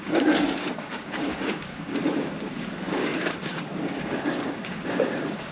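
Scuffing and rustling of a climber's hands, body and gear against a granite slab close to the microphone, in uneven short swells with a few light clicks.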